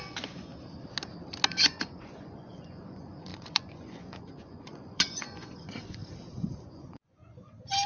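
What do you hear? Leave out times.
Insects buzzing steadily at a high pitch.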